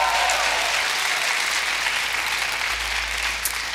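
Studio audience applauding, the clapping slowly dying down.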